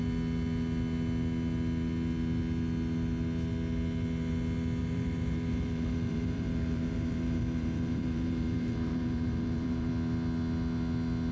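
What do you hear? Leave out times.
Cabin noise of a Boeing 737-800 climbing after takeoff.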